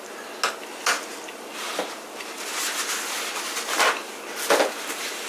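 A person eating: a few sharp clicks and taps of a utensil on a plate, mixed with chewing, the loudest tap about four seconds in.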